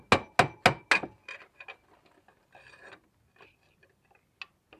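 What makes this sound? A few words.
hammer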